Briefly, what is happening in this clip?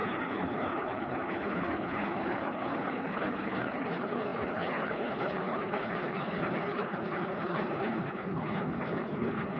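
Boeing 737-300 airliner's CFM56 turbofan engines at takeoff thrust as it climbs out.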